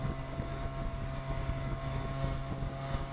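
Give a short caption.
1957 Johnson Sea Horse 18 hp two-stroke twin outboard running steadily at or near wide-open throttle, pushing a small runabout along, with wind on the microphone.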